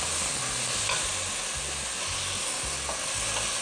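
Sliced onion and red pepper sizzling in olive oil in a stainless pan on a powerful gas hob, stirred with a wooden spoon, with one light knock about a second in.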